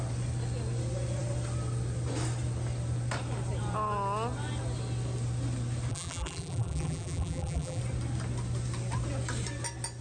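Chicken breasts and fried rice sizzling on a steel teppanyaki griddle over a steady low hum, with a few sharp clacks of the chef's metal spatula against the flat-top. A short voice sounds about four seconds in.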